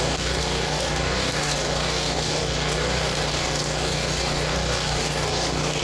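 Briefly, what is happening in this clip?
Stick (arc) welding with a Hobart Stickmate AC/DC welder: the arc gives a steady, loud crackle with a constant low hum underneath.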